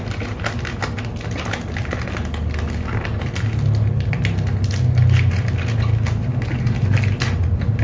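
Irregular small clicks and crinkles of plastic packaging and Beyblade toy parts being handled and opened by hand, over a low steady hum.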